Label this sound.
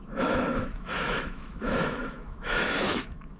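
human breathing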